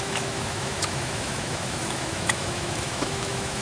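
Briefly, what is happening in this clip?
Steady rushing of a mountain stream over rocks, with a handful of sharp, separate clicks of chopsticks and plastic food containers as people eat.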